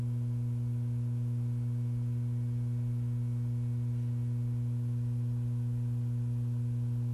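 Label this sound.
electrical hum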